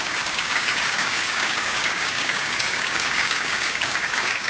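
Audience applauding steadily: dense, sustained clapping from a large crowd.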